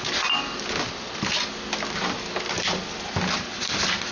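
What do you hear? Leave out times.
Claws and paws of a pet skunk and a Yorkshire terrier clicking and tapping on a hard floor as they trot around. The taps come irregularly, in quick clusters.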